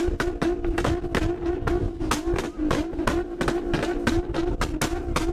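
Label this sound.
car engine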